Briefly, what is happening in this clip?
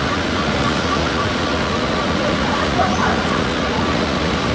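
KiHa 58-series diesel railcar idling while it stands at the platform: a steady, even engine hum with a thin higher tone held over it.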